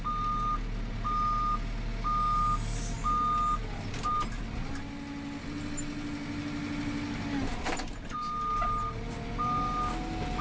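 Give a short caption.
Backhoe loader's diesel engine running and changing speed as it works.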